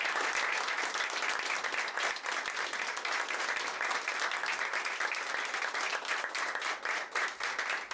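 A small crowd applauding: dense, steady hand-clapping that thins a little near the end.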